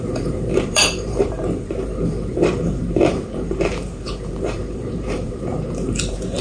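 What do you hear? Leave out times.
Close-up chewing and crunching of chana chatpate (dry Wai Wai noodles, nimki, soaked chickpeas and peas), with a metal spoon clinking and scraping in a glass bowl.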